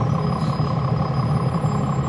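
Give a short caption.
On-board sound of a 2011 NABI 40-SFW transit bus: its Cummins ISL9 diesel engine running with the engine cooling fans on, a steady drone that swells slightly now and then.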